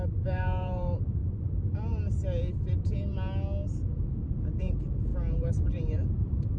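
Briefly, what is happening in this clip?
A woman talking over steady road and engine noise inside a moving car's cabin.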